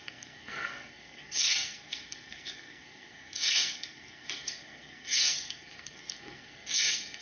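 Knife edge fresh off a 16-micron CBN leather strop push-cutting across the grain of a strip of printed paper: four short, crisp slicing sounds roughly one and a half to two seconds apart, with a fainter one about a second in.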